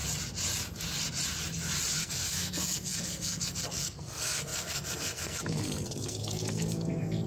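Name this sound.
scrubbing brush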